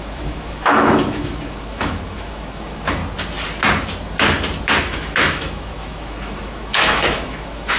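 About nine sharp knocks and taps at irregular intervals. The first, about half a second in, is the loudest.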